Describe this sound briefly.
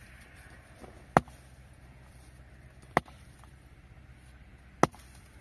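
Chopping.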